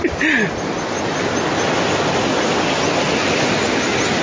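Steady rush of shallow river water flowing over rocks. It opens with a few short shouts from a man's voice, and faint high chirps repeat about four times a second through the first half.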